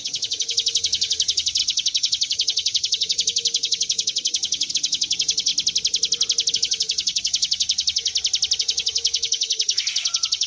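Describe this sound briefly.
Ciblek gunung (a prinia) singing a long, rapid buzzing trill (ngebren) that goes on almost without a break.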